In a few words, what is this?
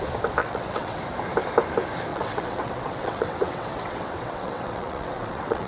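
rustling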